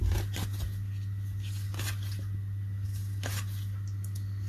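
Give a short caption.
Trading cards being flipped through by hand, the card stock making about half a dozen faint, irregular slides and snaps as the cards move through the stack, over a steady low hum.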